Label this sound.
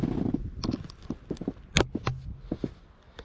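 wind noise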